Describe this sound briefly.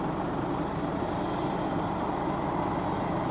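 Claas Lexion 560 combine harvester running steadily while harvesting peas: engine and threshing machinery under load. A few faint high ticks sound now and then.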